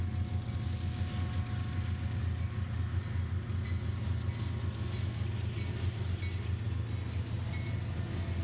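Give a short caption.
Freight train of empty tank cars rolling past, a steady heavy rumble with rail and wheel noise.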